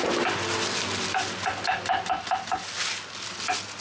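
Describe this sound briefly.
Crinkle-cut knife slicing guava on a wooden cutting board: repeated knife strokes knocking on the board.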